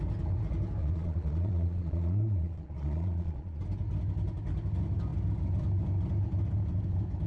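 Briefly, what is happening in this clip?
Loud engine of a hot-rod car, apparently a high-compression 355 small-block V8, heard from inside its cabin while driving: a steady drone.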